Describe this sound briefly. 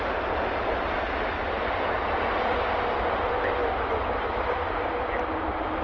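Jet engines of an arriving Boeing 787-9 Dreamliner.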